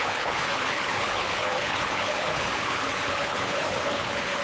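HO scale Jouef TGV Duplex model train running on its track: a steady rushing of wheels and motor with a faint whine.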